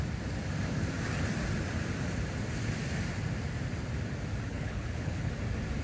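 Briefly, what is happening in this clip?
Big surf breaking against a lava-rock shore.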